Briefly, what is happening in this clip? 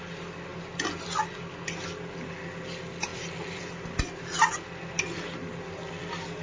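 Metal spatula scraping and clinking against a steel kadai as potato chunks in masala are stirred and fried, with a light sizzle and a steady low hum underneath.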